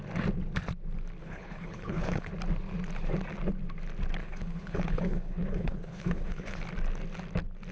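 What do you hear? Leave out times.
Water sloshing and splashing against a kiteboard with a GoPro mounted on the board.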